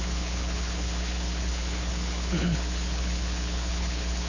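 Steady electrical mains hum with a faint hiss on the recording, and one brief vocal sound, a short murmur, about two and a half seconds in.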